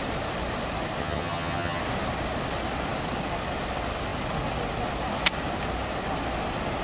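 Steady rush of river water spilling over a low concrete weir, with one sharp click about five and a half seconds in.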